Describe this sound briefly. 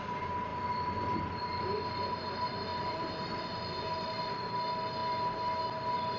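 UTA FrontRunner commuter train heard from its leading cab car: a steady running rumble under a continuous high-pitched whine.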